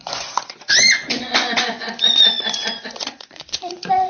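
A short high-pitched squeal about a second in, then a thin, slightly falling squeaky tone near the middle, over low talk. Light crinkling and handling of a foil trading-card pack.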